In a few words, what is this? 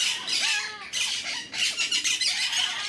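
parrot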